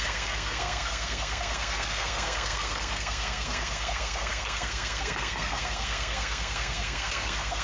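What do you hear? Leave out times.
Steady trickle of water from a running aquarium filter over a low hum, with a few faint crinkles and knocks as plastic packaging is handled.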